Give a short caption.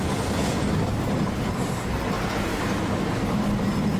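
Tosaden streetcar running, heard from on board.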